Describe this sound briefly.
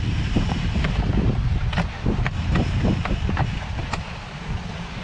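Wind buffeting a bicycle-mounted camera's microphone, with the rattling and clicking of the bike jolting over a rocky gravel trail.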